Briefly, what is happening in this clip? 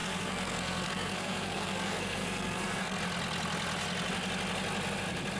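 1976 John Deere 510 backhoe's four-cylinder turbo diesel engine running at a steady idle.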